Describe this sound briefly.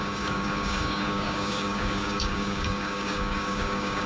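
Metal spoon clinking and scraping against soup bowls, with eating and chewing sounds, over a steady hum.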